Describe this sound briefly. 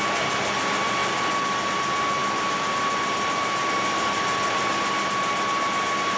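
Ship's engine-room machinery running.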